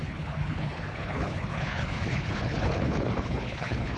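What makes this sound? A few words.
propeller aircraft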